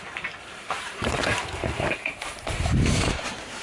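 Camera handling noise as the camera is picked up: a cluster of knocks and rubbing a little over a second in, then a low thud near three seconds.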